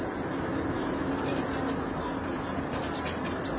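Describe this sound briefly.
European goldfinches calling.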